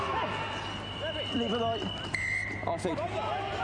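Referee's whistle: a short, sharp blast a little past halfway, blown for an infringement at the breakdown that the commentary puts down to Japan being over-eager. Voices from the pitch and stands are heard under it.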